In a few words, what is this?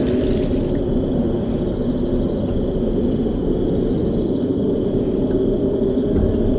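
faucet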